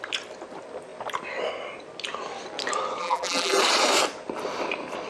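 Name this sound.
noodle slurping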